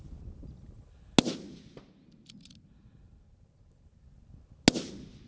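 Two rifle shots about three and a half seconds apart, each a sharp crack trailing off in an echo. A few faint clicks come between them.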